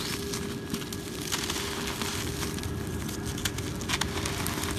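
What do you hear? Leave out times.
Lumps of dry cement crumbling and crunching in the hands, with gritty powder pouring out and pattering down. Sharp little cracks come at irregular moments over a steady gritty hiss.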